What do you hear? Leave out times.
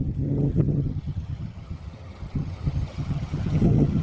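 Gusty wind buffeting the microphone: a low rush that swells and fades several times.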